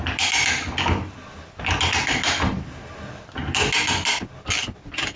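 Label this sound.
pipe threader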